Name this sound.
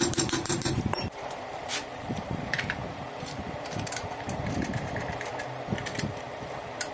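hand tool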